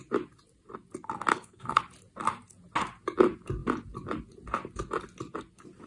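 Chalk coated in clay paste being bitten and chewed close to the microphone: an irregular run of dense, crisp crunches, with a brief pause about half a second in.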